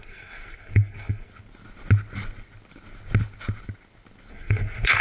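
A snowboarder moving about on the snow, making dull thumps roughly once a second, with a brief crunchy scrape near the end.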